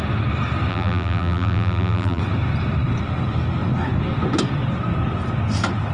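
Steady low mechanical rumble in a workshop, with two sharp metallic clicks about a second apart near the end as a hand tool meets the engine's cylinder head.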